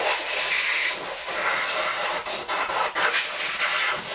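Compressed-air blow gun hissing in one long continuous blast, blowing chips and grit off a lathe bed's mating surface.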